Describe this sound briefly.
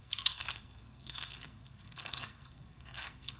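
Quest protein potato chips being bitten and chewed close to the microphone.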